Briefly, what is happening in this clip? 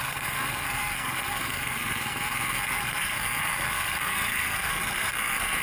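KTM dirt bike engine running under way, its revs rising and falling several times as the rider works the throttle, over a steady rushing hiss.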